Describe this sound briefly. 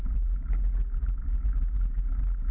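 Wind buffeting the camera microphone of a moving bicycle, with knobbly-tyre rumble on the rough, muddy track and many small clicks and rattles from the bike.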